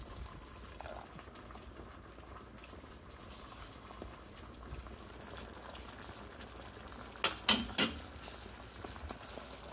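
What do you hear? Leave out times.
Pots on a gas stove simmering steadily, with a few sharp clicks of a utensil against the pan.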